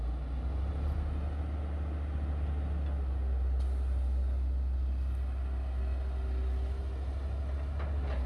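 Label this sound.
excavator engine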